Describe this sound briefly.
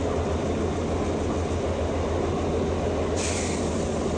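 A moving train heard from inside the carriage: a steady rumble of wheels on rail.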